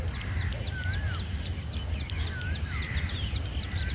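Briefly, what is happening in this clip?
Birds calling in an early-morning chorus.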